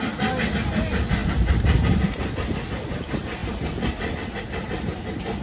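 Kerr Stuart 4388 steam locomotive working hard up an incline, its exhaust beats coming fast and even, about five a second, over a low rumble that swells about one and a half seconds in.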